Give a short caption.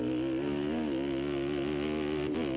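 Sport quad ATV engine under hard riding, revving up and down over and over, its pitch climbing and dropping with each throttle change and gear shift.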